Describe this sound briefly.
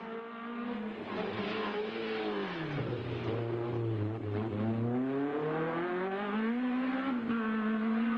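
Peugeot 205 rally car's engine revving hard on a rally stage, its note climbing and falling several times as it changes gear.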